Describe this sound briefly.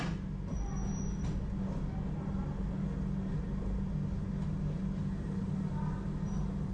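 Steady low hum and rumble inside a Tejas Express passenger coach rolling slowly along a station platform.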